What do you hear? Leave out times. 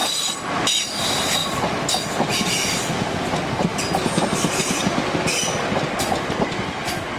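Class 465 Networker electric multiple unit running past close by, its wheels squealing in short high bursts on the curved track over a steady rumble, with sharp clicks from the rail joints.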